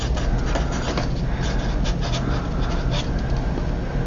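Sharpie felt-tip marker writing on paper: a quick run of many short strokes as a couple of words are written out.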